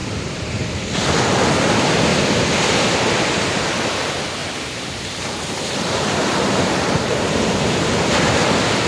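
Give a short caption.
Small sea waves breaking and washing up over a sandy beach.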